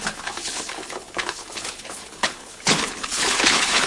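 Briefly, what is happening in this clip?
Rummaging through a cardboard box of small plugs.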